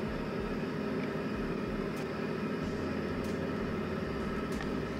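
Steady low background hum with an even hiss, and a few faint clicks.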